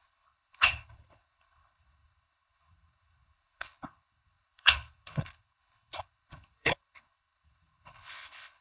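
Scattered sharp clicks and knocks of hands working metal parts at a Moen 1225 shower valve's cartridge stem, the loudest about half a second in and again about four and a half seconds in. Near the end comes a brief rushing hiss lasting about two seconds.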